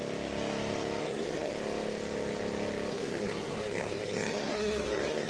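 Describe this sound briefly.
Stock V-twin pulling tractor engine running hard under load.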